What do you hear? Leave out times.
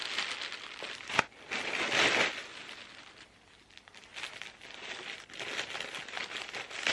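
Plastic packaging crinkling in irregular bursts as a mailer bag and the clear polybag around a garment are handled and opened.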